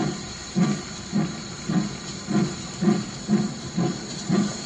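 Steam locomotive chuffing steadily, about two exhaust beats a second, over a steady hiss.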